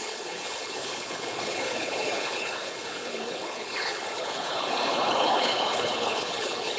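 Steady murmur of a large audience in an echoing indoor hall, mixed with water moving in a sea lion pool. It swells about five seconds in, and a brief sharp sound comes just before the end.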